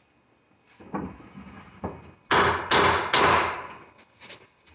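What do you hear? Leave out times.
Wooden knocks and bangs as a door slab is struck with a wooden board to seat it in its frame.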